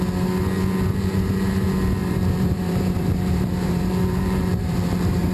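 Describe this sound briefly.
Snowmobile engine running loud and steady under the rider, heard from on the sled.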